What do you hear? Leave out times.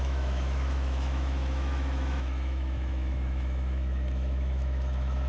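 John Deere 1023E sub-compact tractor's three-cylinder diesel engine running steadily and loud.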